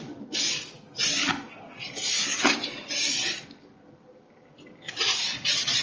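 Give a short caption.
Paper towel wiping wood stain over a curly maple knife handle: a run of short rubbing strokes, a brief pause.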